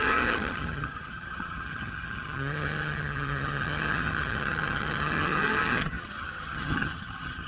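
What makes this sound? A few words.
snowmobile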